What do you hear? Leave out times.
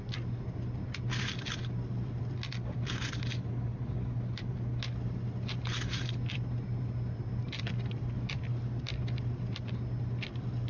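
Plastic pony beads and letter beads clicking and rattling as they are threaded onto elastic cord and knocked against a plastic bead tray, with the stacked metal bracelets on the wrist jingling; irregular small clicks and short clattering runs over a steady low hum.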